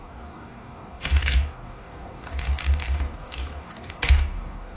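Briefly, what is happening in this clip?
Typing on a computer keyboard: bursts of quick key clicks broken by short pauses.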